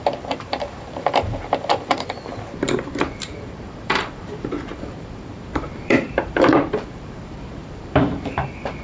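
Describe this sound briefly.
Screwdriver working screws out of the plastic frame of a Philips espresso machine: runs of quick clicking and scraping, with a few sharp plastic knocks as parts are handled.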